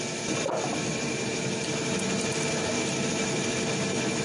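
A steady mechanical hum with an even hiss, like a small motor running.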